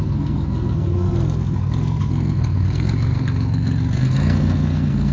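Vehicle engine running steadily, rising in pitch a little past halfway through, held there, then dropping back at the end.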